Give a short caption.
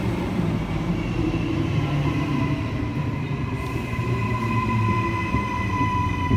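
Train running past.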